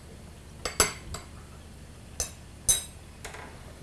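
Metal spoon clinking against a small glass bowl while mixing a dry spice blend: about half a dozen separate, unevenly spaced clinks with a short ring.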